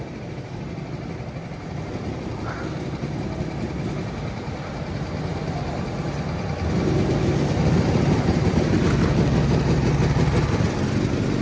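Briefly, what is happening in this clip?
Rental go-kart's petrol engine running under the driver as the kart laps.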